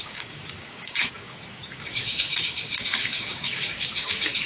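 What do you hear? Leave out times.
A large knife cutting into firm unripe green fruit: a series of sharp chops.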